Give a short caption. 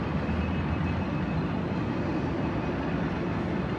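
Steady rushing outdoor noise with indistinct voices and a few faint clicks.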